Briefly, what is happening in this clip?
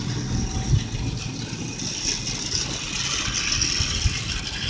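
Toy train running round its track under a bed.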